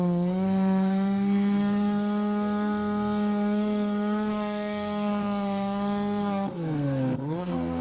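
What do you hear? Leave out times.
Ski-Doo snowmobile engine revving up and down again and again as the throttle is worked.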